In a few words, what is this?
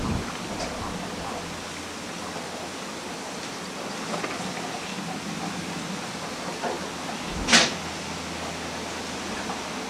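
marsh ambience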